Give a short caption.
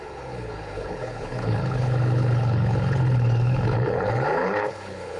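Ford Bronco 2.7L EcoBoost twin-turbo V6 through a Corsa cat-back exhaust, idling steadily just after start-up.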